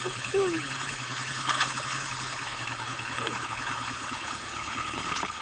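Honda CB750's air-cooled inline-four engine idling steadily, dying away at the very end.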